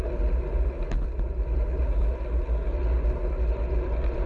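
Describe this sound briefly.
Wind buffeting the microphone of a handlebar-mounted camera, over the rumble of a road bike's tyres rolling on asphalt at speed, with a few sharp knocks along the way.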